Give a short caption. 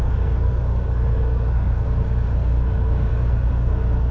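Semi-truck driving at highway speed, heard from inside the cab: a steady deep engine and road drone.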